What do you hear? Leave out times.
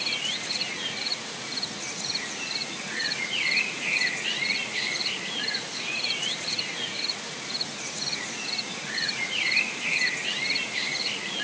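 Nature ambience: a cricket chirping in a steady pulse, with clusters of small-bird chirps and twitters over a soft hiss.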